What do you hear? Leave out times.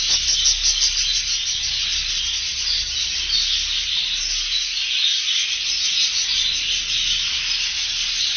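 Massed chatter of a large aviary colony of budgies and lovebirds: a dense, steady, high-pitched din of many small parrots calling at once.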